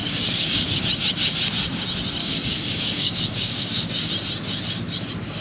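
An insect's shrill, rapidly pulsing buzz that starts abruptly and dies away near the end, over a low steady rumble.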